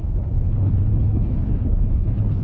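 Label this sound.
car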